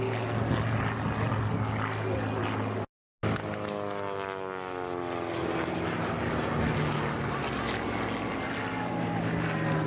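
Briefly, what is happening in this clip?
Propeller-driven aerobatic display aircraft flying overhead, engine running with a steady note.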